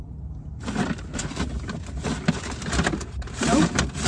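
Rummaging through a paper takeout bag and its food containers while searching for ketchup packets. It is a dense run of paper crinkles and small clicks that starts about a second in.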